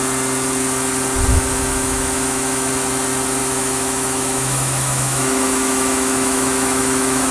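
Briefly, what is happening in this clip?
Tormach CNC mill spindle turning a 1.5-inch Kennametal shell mill at 8000 RPM, face milling an aluminium block.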